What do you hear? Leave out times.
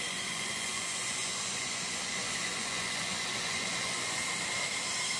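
Fighter jet engines idling as F-16s taxi: a steady high whine over a rushing hiss.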